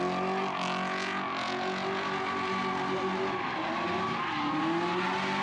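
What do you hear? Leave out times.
Several cars doing donuts in tandem: engines held at high revs with tyres squealing on the pavement.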